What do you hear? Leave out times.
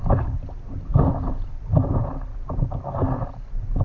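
Water sloshing and splashing against a stand-up paddleboard as it is paddled through light chop, with a steady low wind rumble on the microphone. The sound is dull, with little high end, and full of irregular small splashes.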